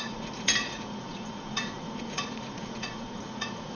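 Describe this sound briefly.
A breadcrumbed tuna cutlet sizzling as it fries in hot oil in a cast-iron skillet. A metal spoon ladles oil over it, with a string of sharp clicks.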